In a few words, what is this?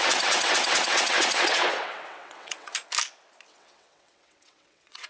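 rifle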